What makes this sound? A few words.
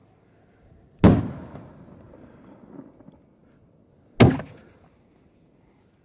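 firework shell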